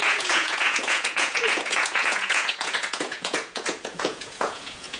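A small audience clapping by hand, dense at first, then thinning out and dying away.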